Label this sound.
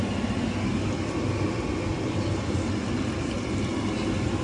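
serving spoon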